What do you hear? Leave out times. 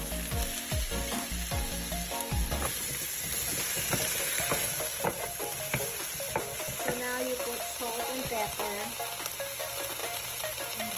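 Kabocha squash and okra sizzling as they are stir-fried in a pan, with a wooden spatula scraping and tapping against the pan.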